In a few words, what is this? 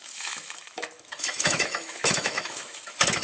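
motorcycle engine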